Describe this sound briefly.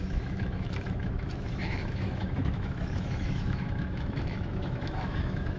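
Outrigger fishing boat's engine running in a steady low rumble.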